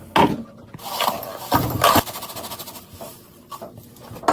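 Laundry powder being poured between containers, with a few soft knocks as a ceramic cup and glass vase are handled, and a faint hiss of pouring powder in between.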